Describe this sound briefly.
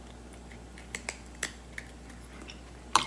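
A cat eating from a small porcelain dish: quiet chewing with irregular sharp clicks and smacks.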